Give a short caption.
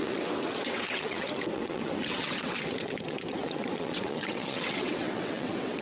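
Ocean surf rushing steadily.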